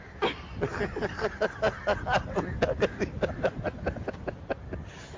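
Hearty laughter: a long run of quick laughing bursts, about four or five a second, lasting some five seconds.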